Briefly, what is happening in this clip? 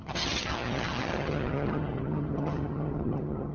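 Strong wind buffeting the phone's microphone in a low rumble.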